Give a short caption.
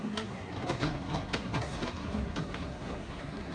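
Natural-gas front-loader garbage truck dumping a cart with its automated arm: the engine and hydraulics rise and fall in pitch as the arm lifts the cart over the cab and lowers it again.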